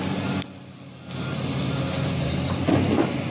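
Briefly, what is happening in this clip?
Volvo excavator's diesel engine running steadily while its steel bucket works between marble blocks.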